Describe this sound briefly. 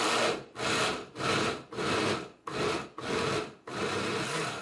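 Countertop blender with a glass jar chopping tomato juice and chunky vegetables.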